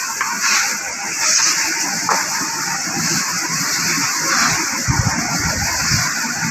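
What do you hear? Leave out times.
Steady background hiss with a few faint clicks and knocks.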